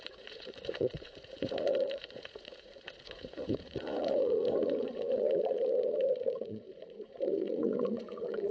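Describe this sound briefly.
Muffled underwater sound through a waterproof camera housing.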